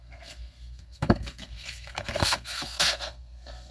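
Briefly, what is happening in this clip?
Stiff card stock rustling and crackling as a folded accordion postcard strip is pulled open.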